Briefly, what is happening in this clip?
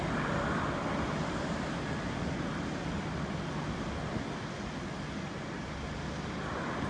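Jet engines of a departing Boeing 787-9 Dreamliner at climb power: a steady low rumble that fades slowly as the airliner climbs away.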